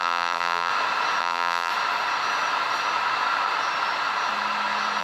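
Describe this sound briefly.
Super Star 3600 transceiver's speaker hissing with receiver band noise on 10-metre upper sideband, an open channel with no one transmitting.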